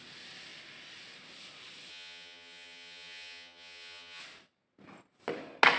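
Blackboard duster rubbed back and forth on a chalkboard, a steady scrubbing that stops about four and a half seconds in, followed by two short louder sounds near the end.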